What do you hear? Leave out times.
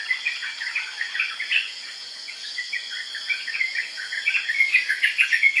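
Yellow-vented bulbul calling: rapid chirping notes almost without pause, over a steady high insect drone.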